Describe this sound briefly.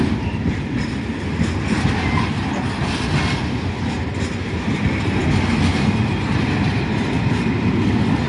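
Container freight train wagons rolling past at close range: a steady low rumble of steel wheels on rail, with repeated clicks as the wheels pass over the track.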